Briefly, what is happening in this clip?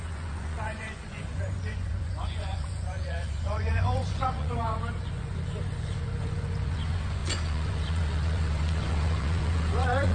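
Narrowboat's diesel engine running with a steady low hum.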